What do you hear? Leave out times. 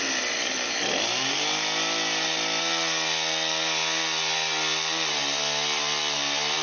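Two-stroke petrol chainsaw cutting guava tree limbs at full throttle.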